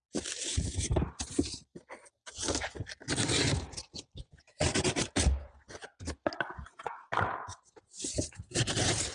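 Cardboard box and foam packing being handled and pulled about: irregular bursts of scraping and rustling with short pauses between them.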